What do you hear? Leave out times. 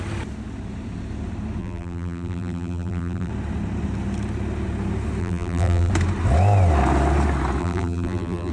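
Sport motorcycle engine running with a steady low hum.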